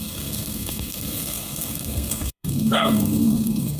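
Jerk chicken and pork sizzling on a jerk-pan grill grate over the fire, a steady hiss with faint crackles. About three seconds in, one short, loud bark-like call cuts in over the sizzling.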